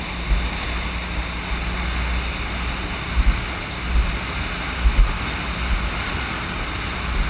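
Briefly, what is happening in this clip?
Inflatable boat under way on choppy sea: a steady rush of wind and water over the action camera's microphone, with an outboard motor humming faintly beneath. Irregular low thumps come all through.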